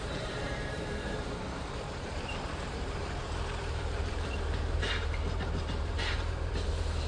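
Farm tractor engine running steadily under way, heard from inside the cab as a low drone, with a few short knocks and rattles in the second half.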